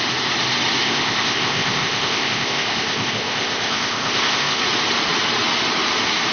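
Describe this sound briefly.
Hurricane wind blowing through tree leaves.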